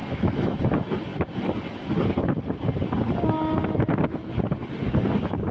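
Express train running at speed, heard from an open coach door: rumble and rapid clatter of wheels on the rails with wind buffeting the microphone. A little past halfway, the WAP-7 electric locomotive's horn gives one short, steady note lasting about a second.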